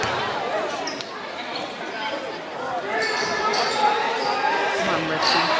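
A basketball being dribbled on a hardwood gym court, with spectators' voices and shouts echoing through the gymnasium.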